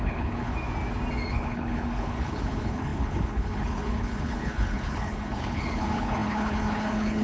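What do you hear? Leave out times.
Double-stack container train of TTX well cars rolling past: a steady rumble of steel wheels on rail.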